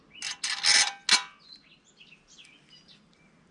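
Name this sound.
metal tools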